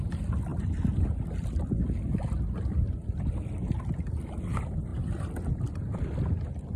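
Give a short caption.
Wind buffeting the microphone over water rushing and splashing along the hull of a moving Old Town BigWater kayak, steady throughout with frequent small splashes.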